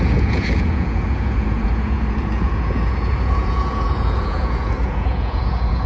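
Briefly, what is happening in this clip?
Steady outdoor background rumble with a faint hiss and no distinct events.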